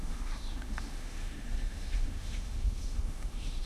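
Wind buffeting the microphone in a low, uneven rumble, with faint bird chirps over it.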